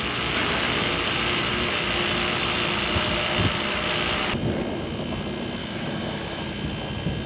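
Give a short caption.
Wind buffeting the microphone over a low steady hum.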